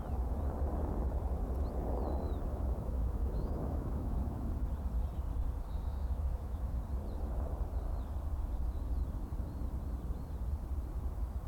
Haidfeld, Vienna City Limits - Haidfeld (schuettelgrat, excerpt)
Fieldrecording, Dusk, Transition